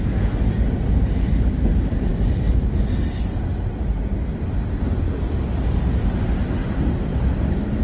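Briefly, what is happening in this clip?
Canadian Pacific freight train of covered hopper cars rolling past on a curve: a steady rumble of wheels on rail.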